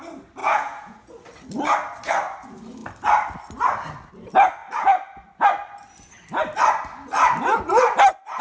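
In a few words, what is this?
dog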